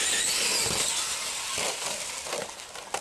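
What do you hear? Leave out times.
Electric radio-controlled monster trucks driven hard over dirt jumps: a high-pitched brushless motor whine that swells and fades several times as they speed up and back off, with sharp knocks from landings and tyres hitting the ground.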